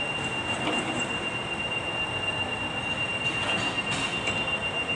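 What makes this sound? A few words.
machine noise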